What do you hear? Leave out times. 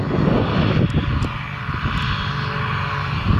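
Narrow-gauge peat railway diesel locomotive running with its train of peat wagons.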